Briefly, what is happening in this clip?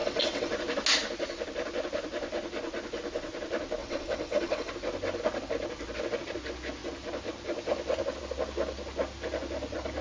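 Heavy breathing through the nose from a woman holding a mouthful of Listerine mouthwash with her lips closed against its burn.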